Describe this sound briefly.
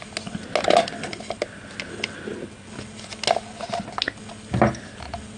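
Plastic case halves of a Commodore Amiga mouse being pushed together and handled.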